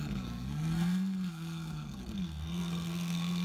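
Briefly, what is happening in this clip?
Lamborghini Aventador LP700-4's V12 idling through an ARMYTRIX header-back valvetronic exhaust.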